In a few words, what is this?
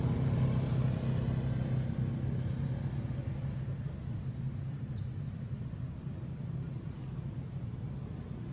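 engine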